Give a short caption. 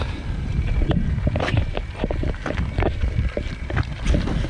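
Wind buffeting the microphone as a heavy low rumble, over irregular knocks and rattles from walking feet and a battery-powered fishing trolley's wheels rolling over cracked concrete.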